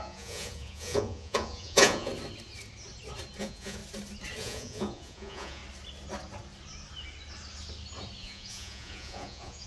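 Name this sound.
drill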